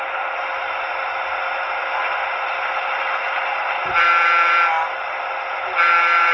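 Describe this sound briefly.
Sound decoder of a Broadway Limited Paragon3 Nickel Plate Road SD9 model diesel locomotive, playing the recorded idle of the prime mover.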